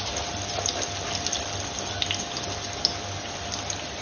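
Squares of folded dough shallow-frying in oil in a pan, a steady sizzle with scattered fine crackles, while more cooking oil is poured into the pan from a plastic bottle.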